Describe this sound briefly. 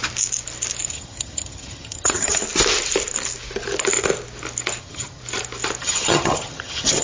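A Shetland sheepdog puppy shifting, scratching and chewing in a cardboard box: irregular scrapes, scuffs and rustles of cardboard.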